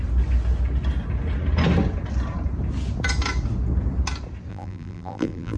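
Workshop clatter of metal parts and tools being handled: a low rumble with scattered sharp metallic clicks and knocks, quieter after about four seconds.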